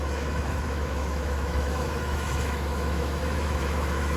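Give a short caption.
Heavy diesel construction machinery running steadily, with a deep engine drone under the clatter and noise of work.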